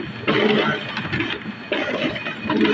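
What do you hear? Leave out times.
Multifunction printer feeding sheets of paper through.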